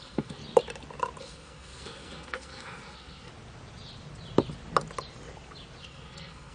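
A ladle clinking against the cooking pot and the glass jar as hot soup is ladled into the jar: a few sharp clinks about half a second in and again about four and a half seconds in.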